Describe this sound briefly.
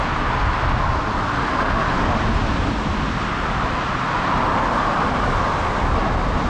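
Road traffic passing a moving bicycle: several cars go by one after another, each a rise and fall of tyre and engine noise, over a steady low rumble of wind on the camera microphone.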